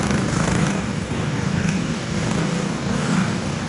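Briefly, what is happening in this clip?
Several small racing go-kart engines running together as a pack of junior karts circles a dirt track inside an arena.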